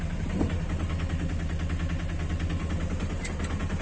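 Auto-rickshaw engine running steadily under the passenger cabin while the vehicle drives, a low, even drone with a fast regular pulse.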